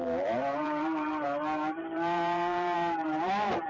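Husqvarna 562 XP two-stroke chainsaw cutting through a log at full throttle. Its pitch dips as the chain bites, holds steady under load, then revs sharply higher near the end and drops suddenly.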